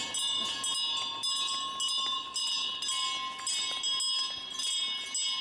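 Bells on a herd of walking cattle clanking continuously and irregularly, several ringing at once.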